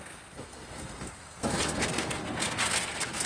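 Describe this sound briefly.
Diesel farm tractors pulling steel trolleys driving past on a rough dirt road: engines running, with the trolleys clattering and rattling over the bumps.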